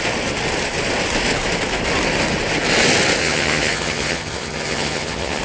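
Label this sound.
firework fountain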